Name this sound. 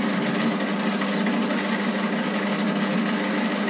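lathe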